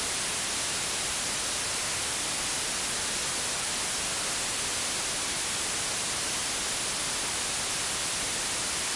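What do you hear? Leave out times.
Loud, steady white noise: an even hiss spread across all frequencies that does not change.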